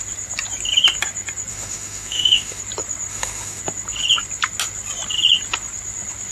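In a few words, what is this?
cricket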